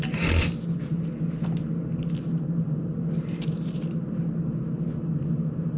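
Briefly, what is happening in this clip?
Small clicks and taps of hand tools and parts being worked on a GEPRC CineLog 35 FPV drone.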